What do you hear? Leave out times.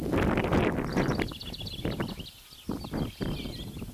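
Hoofbeats of a saddled Nokota stallion moving around a dirt round pen on a lunge line, under loud low rumbling noise that drops away briefly a few times.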